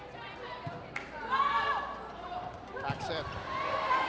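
Volleyball rally in an indoor arena: a sharp ball strike about a second in and more hits around three seconds, with shouted calls from players or the crowd over a steady crowd hubbub.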